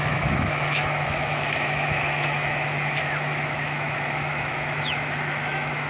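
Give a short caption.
Humsafar Express passenger train running past at low speed: a steady low hum over an even rushing noise, with a few faint clicks.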